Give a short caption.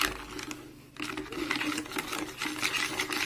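Steel spoon stirring grainy, undissolved sugar in a plastic bowl of water and liquid hand wash, a steady gritty scraping and clicking against the bowl.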